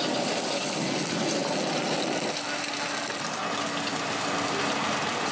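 Eggs frying in hot oil in a wok, a steady sizzle with the ladle working through them. A faint steady hum joins about halfway through.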